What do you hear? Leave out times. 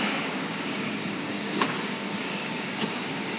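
Steady whir and hum of a large injection moulding machine's drive and hydraulics in a factory hall.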